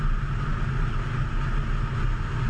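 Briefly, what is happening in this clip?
Mercedes 300D diesel car driving at a steady cruise, its engine rumble mixed with road and wind noise.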